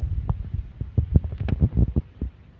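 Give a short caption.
Irregular low thumps and knocks, coming in quick uneven clusters.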